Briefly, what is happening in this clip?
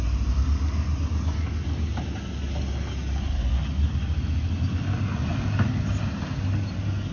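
Heavy diesel engines of a Shacman dump truck and a wheel loader running and revving unevenly as they work, with a few sharp clanks.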